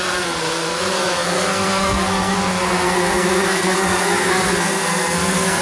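Quadcopter drone hovering, its propellers giving a steady multi-tone hum that wavers slightly in pitch.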